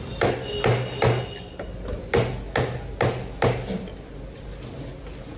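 A large fish-cutting knife chopping through a pomfret on a wooden log chopping block: seven sharp whacks, a run of three and then a run of four, each under half a second apart.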